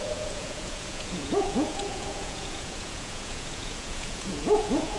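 An owl calling at night: two-note hoots, twice, about three seconds apart.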